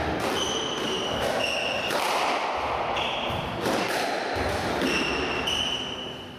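Squash rally: the ball smacking off rackets and the walls every second or so, with short high squeaks of players' court shoes on the wooden floor. The play dies down near the end.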